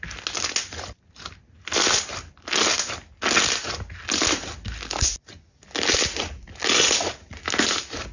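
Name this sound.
slime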